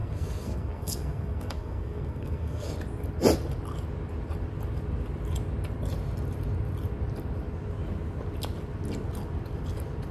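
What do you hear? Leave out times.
Close-miked eating of Penang prawn mee: chewing and biting, with scattered sharp clinks of a wooden fork and spoon against a stainless steel bowl.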